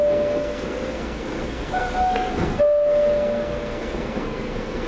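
PATH PA5 subway car's door-closing chime: a descending two-note tone, warning that the doors are closing. The low note of one chime fades about a second in, then the full chime sounds again about two seconds in, its low note held for about two seconds, over the steady hum of the standing train.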